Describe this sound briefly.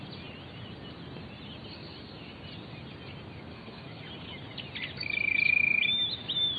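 Wild birds calling over a faint outdoor background.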